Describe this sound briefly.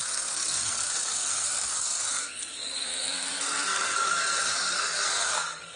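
Handheld angle grinder with a cutting disc running loud and steady as it cuts a groove into a masonry floor.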